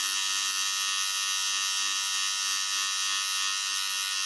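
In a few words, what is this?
hair clipper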